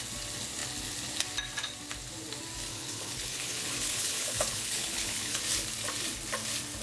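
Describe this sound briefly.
Onion, bell pepper and pineapple chunks sizzling in hot oil in a nonstick pan while a spatula stirs them, with scattered clicks and scrapes of the spatula against the pan.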